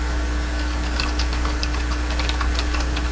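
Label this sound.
keyboard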